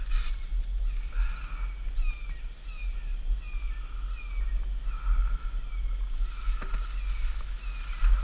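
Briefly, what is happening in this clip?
Wind and handling rumble on a helmet-mounted microphone, with a few clicks.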